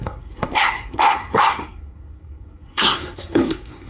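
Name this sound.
dog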